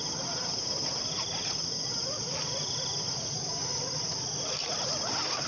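Insects chirping in a steady high-pitched chorus, with a lower trill that comes and goes about once a second. A few clicks and scuffs near the end.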